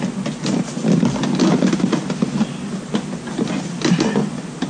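Hands working a car's plastic interior trim, with scattered light clicks and taps and some rustling. A sharper click comes right at the start.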